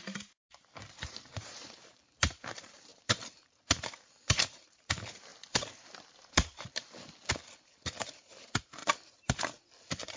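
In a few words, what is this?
hoe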